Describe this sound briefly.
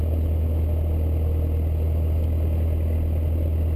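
Cessna's piston engine and propeller droning steadily, heard inside the cockpit.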